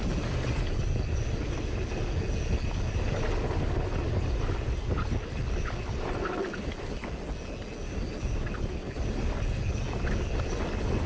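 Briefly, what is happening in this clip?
Wind buffeting the microphone over a steady low rumble, as when riding on a moving vehicle.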